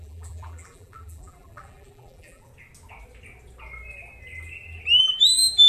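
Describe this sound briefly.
Oriental magpie-robin singing.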